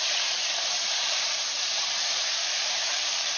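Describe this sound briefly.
Cubed bottle gourd (lauki) sizzling loudly in hot oil in an aluminium pressure cooker as it is stirred with a wooden spoon.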